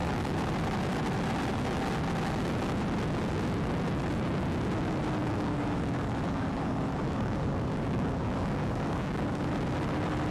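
Heavy wind blasting over the microphone at high speed, loud and constant, with the high-revving whine of a Kawasaki Ninja 300's parallel-twin engine faint beneath it. The engine note sags around the middle, then slowly climbs again.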